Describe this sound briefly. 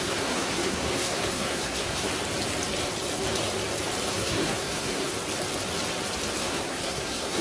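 Heavy rain pouring steadily onto a flooded concrete yard and leafy plants.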